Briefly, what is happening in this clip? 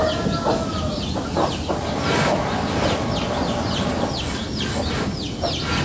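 Chickens calling: repeated short, high peeps throughout.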